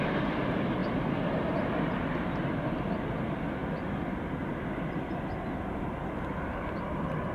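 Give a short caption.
Jet engines of a Boeing 737 airliner on final approach, a steady noise that fades slowly as the plane flies away toward the runway.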